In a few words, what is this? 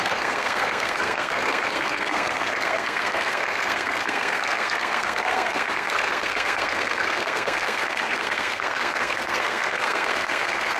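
applause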